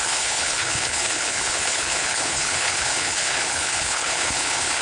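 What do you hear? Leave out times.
Saker battery-powered mini chainsaw running steadily under load, its chain cutting through a cedar log.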